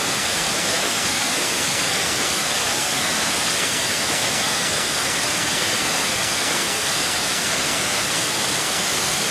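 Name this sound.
waterfall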